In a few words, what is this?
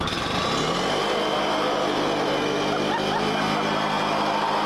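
UTV engine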